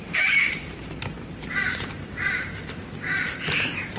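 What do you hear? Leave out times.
A bird calling repeatedly.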